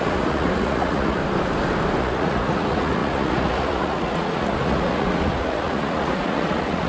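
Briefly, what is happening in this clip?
Mountain river rushing steadily over a rocky riffle.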